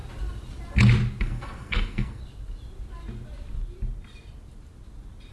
wülfrath, kirchplatz, atmo in kleiner gasse - wuelfrath, kirchplatz, atmo in kleiner gasse
windspiel mit blättern, schritte und leise stimmen hinter fenstern, eine alte tür
project: social ambiences/ listen to the people - in & outdoor nearfield recordings